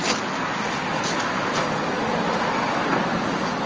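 Steady, quiet outdoor background hiss with a few faint clicks in the first two seconds.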